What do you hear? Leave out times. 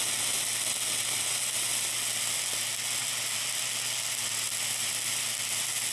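Small handheld blowtorch hissing steadily as its blue flame plays on a wedge of blue cheese.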